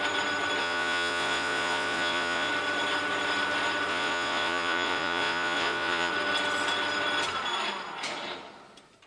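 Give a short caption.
Metal lathe running with its three-jaw chuck spinning a PVC workpiece.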